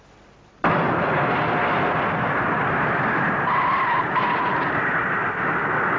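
Large four-engine jet airliner landing: a loud, steady rush of engine and runway noise that starts abruptly about half a second in, with a couple of short squeals near the middle as the tyres touch down.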